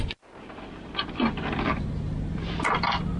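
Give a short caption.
Rustling and tearing of packaging as a new spool of MIG welding wire is unwrapped, with many small clicks.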